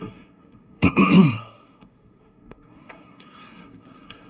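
A man's short wordless vocal sound, falling in pitch, about a second in, like a throat clearing. After it come faint, scattered light clicks and taps as the plastic parts of a Glowforge print head are handled.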